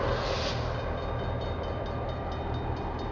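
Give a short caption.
DBR-class diesel-electric locomotive running past at low speed, hauling a train of carriages. Its engine gives a steady low hum over the rumble of wheels on the rails.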